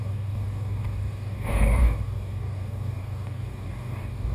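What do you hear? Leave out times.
Kayak being paddled on calm water: the paddle dipping and splashing lightly, with a few short knocks against the hull.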